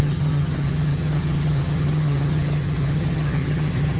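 Helicopter in flight, heard from inside the cabin: a loud, steady engine and rotor drone with a strong low hum.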